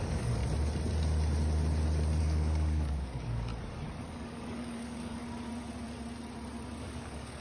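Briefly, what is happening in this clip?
Volumetric concrete mixer truck running steadily with its engine and hydraulically driven mixing machinery working, as concrete is mixed and discharged down the chute.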